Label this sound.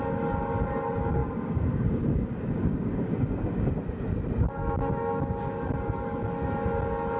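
locomotive horn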